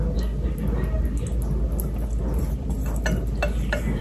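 Thin liquid pouring quietly from a glass measuring cup into a plastic pint container, with a few faint clicks near the end.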